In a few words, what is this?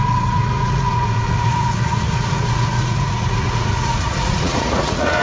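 freight train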